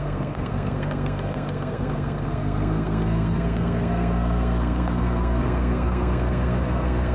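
Golf cart driving along, its motor giving a steady low hum over rolling and wind noise, a little louder from about two and a half seconds in.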